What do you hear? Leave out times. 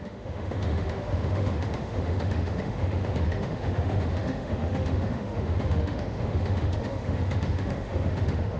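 An express train's coaches rush past on a steel truss rail bridge.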